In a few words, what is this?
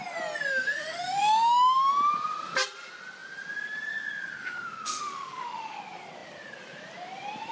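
siren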